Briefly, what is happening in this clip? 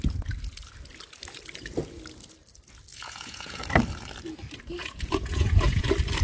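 Thin stream of water trickling from the tap of a plastic water storage tank over hands being washed.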